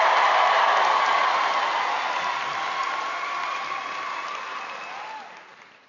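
Live audience applauding, loudest at the start and dying away over several seconds.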